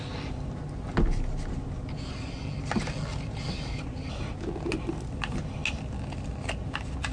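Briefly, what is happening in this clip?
Soft handling sounds of cotton swabs rubbing acetone onto the back of a cardboard blister card, with scattered light clicks and taps of card and plastic.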